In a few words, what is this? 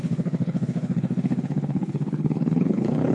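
motorcycle exhaust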